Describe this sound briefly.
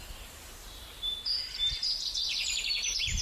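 Songbirds singing in the trees.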